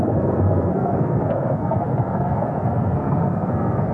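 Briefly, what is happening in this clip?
Underwater recording of lava erupting into seawater: a steady rushing rumble with a few faint crackles.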